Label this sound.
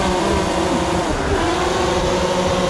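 drone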